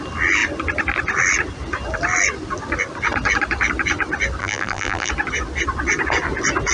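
Ducks quacking: a few separate calls, then a quick run of short quacks at about five a second from about three seconds in.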